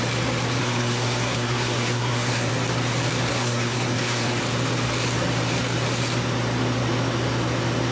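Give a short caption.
Stick-welding arc from a 5/32-inch 7018 electrode on a Forney Easy Weld 180 ST DC welder at about 120 amps.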